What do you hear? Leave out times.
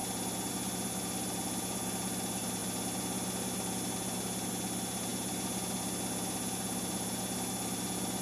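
Samsung Eco Bubble WF70F5E2W2X front-loading washing machine holding its final spin at 1200 rpm: drum and motor running steadily, a low hum with an even rush and a thin high whine, unchanging throughout.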